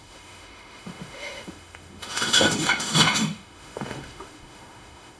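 A stainless steel dog bowl set down on a hardwood floor, clattering and ringing for about a second, starting about two seconds in.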